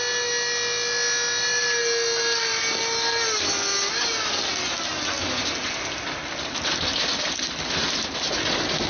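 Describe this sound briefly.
Whine of a 1967 Lansing Bagnall FRER3 battery-electric reach truck's motor, high and steady, dipping in pitch a few times.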